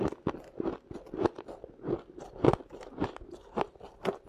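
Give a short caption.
Close-miked crunching of a person biting into and chewing a clump of powdery frost ice.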